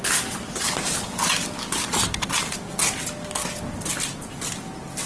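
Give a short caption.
Handling noise: fabric rustling and scraping against the microphone as the camera is moved about.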